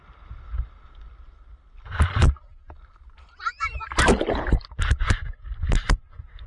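Seawater splashing and sloshing against an action camera held at the surface of the waves, with a low rumble of water buffeting the microphone. Loud splashes come about one and a half seconds in and several more between about three and a half and five and a half seconds in.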